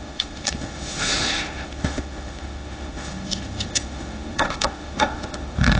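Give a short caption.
Sharp metallic clicks and short scrapes from a hex key and dial indicator working the adjustment bolts of a steel bamboo rod planing form, coming in a few separate bursts with quiet between.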